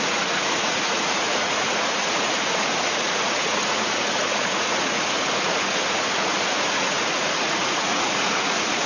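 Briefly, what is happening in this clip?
Mountain river water pouring over a low stepped weir in small cascades: a steady, even rushing and splashing that never changes.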